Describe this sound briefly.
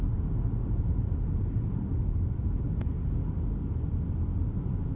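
Steady low rumble of a car driving at road speed, heard from inside the cabin: tyre, road and engine noise.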